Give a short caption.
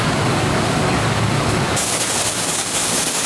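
Steady rushing hiss of a robotic car-body paint booth, its airflow and spraying robots running continuously. The hiss changes abruptly in tone several times as the shot changes.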